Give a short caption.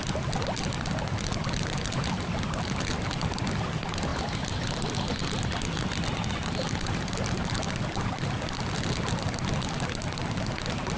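Campfire crackling, with many brief sharp pops over a steady rush of flowing river water.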